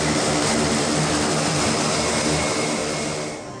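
Small propeller aircraft's engine running close by: a steady hum with a rushing hiss of air, swelling over the first second and fading out near the end.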